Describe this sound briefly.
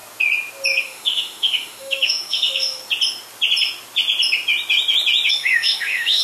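Small songbirds chirping and trilling in quick runs almost without pause.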